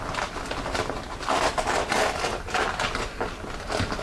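Shiny wrapping around a small package crinkling and rustling as it is unwrapped by hand, in uneven rustles that grow louder about halfway through.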